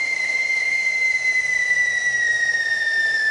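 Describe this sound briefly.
Whistling firework on the ground giving one long, loud whistle over a rushing hiss, its pitch slowly falling throughout.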